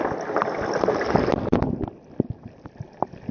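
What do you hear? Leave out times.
Small pond waterfall splashing into the pond.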